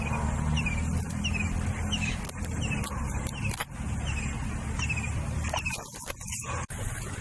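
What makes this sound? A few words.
animal call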